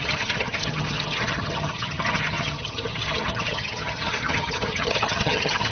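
Water feature trickling and splashing steadily as water spills from the lip of a stone-effect bowl into the pool of water in a half-barrel reservoir below.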